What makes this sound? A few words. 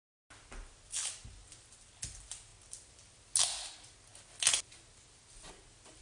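duct tape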